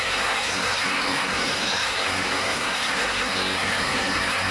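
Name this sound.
ambience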